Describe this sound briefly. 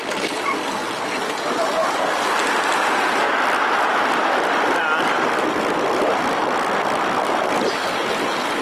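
Wind rushing over a helmet-mounted action camera and road traffic passing on a busy highway while riding a road bike.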